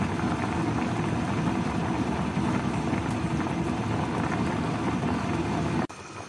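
Pot of herbal chicken soup at a hard rolling boil, a steady low bubbling. About five and a half seconds in it drops suddenly to a much quieter, fine bubbling.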